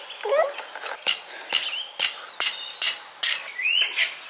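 A run of about seven sharp knocks on wood, roughly two a second, from wooden stakes being struck.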